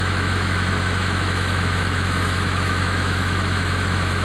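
An off-road vehicle's engine idling steadily: an even low hum with a faint constant whine above it.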